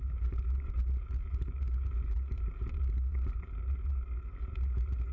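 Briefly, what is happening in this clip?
Mountain bike riding over a bumpy grass and dirt farm track, heard through a GoPro camera: a steady low rumble of wind and ride vibration with many small rattles and knocks.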